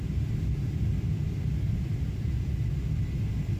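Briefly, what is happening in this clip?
Steady low rumble of a Boeing 777-300ER's cabin noise during descent, the engines and airflow heard from inside at a window seat.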